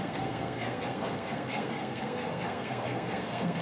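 Steady background hum and hiss with faint, evenly spaced ticks running through it.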